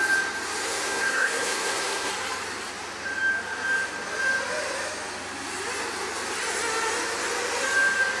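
Several nitro RC off-road cars (small two-stroke glow engines) are racing together in one continuous, overlapping drone, with the pitch rising and falling as they rev and back off. Short high beeps recur several times through it.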